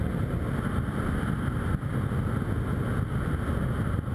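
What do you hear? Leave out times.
Steady wind rushing over the microphone of a body-worn camera on a speedflyer in fast flight, heaviest at the low end.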